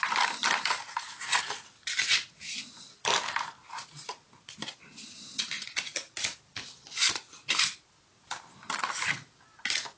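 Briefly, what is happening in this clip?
Clear plastic packaging tray and trading cards being handled: irregular plastic rustles, crinkles and light clicks and taps as cards and booster packs are lifted out and set down on a table.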